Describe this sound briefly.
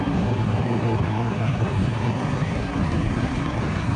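Helicopter in flight.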